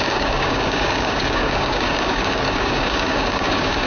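Steady road noise inside an Isuzu MU-X driving on a wet road in rain: the engine running and the tyres hissing on the wet bitumen.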